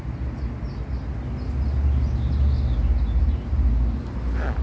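Outdoor ambience: a steady low rumble that swells about two seconds in, with faint, short high chirps of small birds in the first half.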